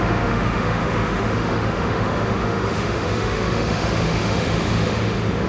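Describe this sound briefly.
A steady low engine hum from work trucks running.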